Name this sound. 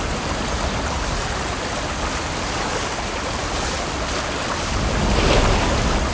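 waves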